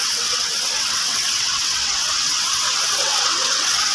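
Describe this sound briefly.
Water pouring in thin streams down an artificial rock wall fountain into its basin: a steady splashing rush.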